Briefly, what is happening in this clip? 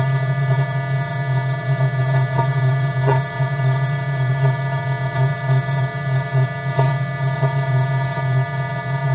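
Low, steady electrical hum with a few faint clicks: the background noise of an old film soundtrack.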